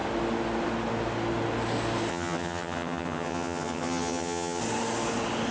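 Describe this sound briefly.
Meitetsu 300-series electric train pulling out of an underground platform.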